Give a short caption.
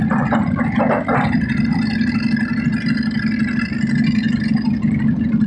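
Light aircraft engine running steadily with its cowling off, heard from inside the cockpit as one loud, even drone.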